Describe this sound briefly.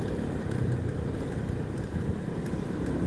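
Motorcycle riding along the road, its engine running steadily under heavy wind rush on the rider's microphone.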